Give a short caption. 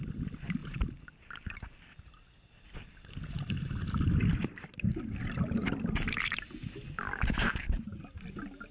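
Underwater sound of a scuba diver breathing through a regulator.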